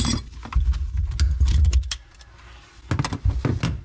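Sharp metallic clicks and clinks of hand tools being handled, in several short clusters, over a low rumble in the first half.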